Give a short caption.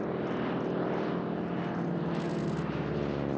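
North American T-6/Harvard trainer's nine-cylinder Pratt & Whitney R-1340 Wasp radial engine and propeller running steadily in a display pass.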